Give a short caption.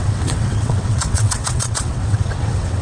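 Dachshund sniffing with its nose buried in snow.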